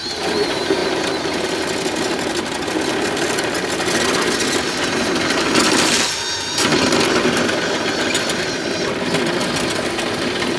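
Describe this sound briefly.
Scratch-built radio-controlled bulldozer's small drive motors and gearboxes whining as it tracks along pushing dirt with its blade. The whine cuts out briefly several times as the machine stops and starts.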